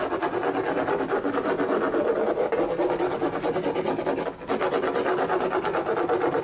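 Vigorous hand rubbing against a hard surface: a fast, even run of back-and-forth rasping strokes, with a brief pause about four and a half seconds in.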